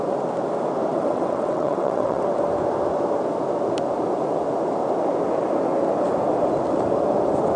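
Fokker 50's twin Pratt & Whitney PW125B turboprop engines heard from the ground as the plane approaches on final with gear down: a steady drone with a faint constant tone, growing slowly louder.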